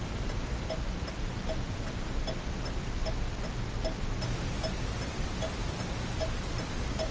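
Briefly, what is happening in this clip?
Antique skeleton clock's escapement ticking at a steady, even beat, over a faint steady hiss and low hum.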